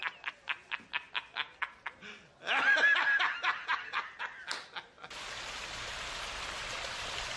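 A person laughing in rapid pulses, with a louder stretch about three seconds in. After about five seconds it cuts off sharply to the steady rush of a mountain stream.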